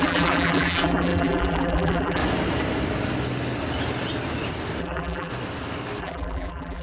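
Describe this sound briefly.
A military jeep's engine runs loudly as it drives up.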